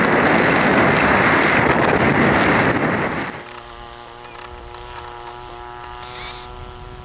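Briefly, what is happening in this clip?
Engine of a radio-controlled Piper Cub tow plane running up to full throttle for an aerotow takeoff.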